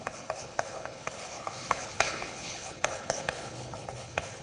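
Chalk writing on a chalkboard: a string of faint, short, irregular taps and scratches as characters are written.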